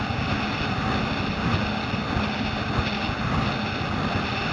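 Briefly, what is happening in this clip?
Watercraft engine running steadily at speed, with wind buffeting the microphone and water rushing against the hull.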